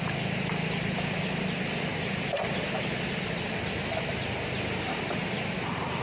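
Steady chirring of insects, with a few light clicks and one sharper knock about two and a half seconds in.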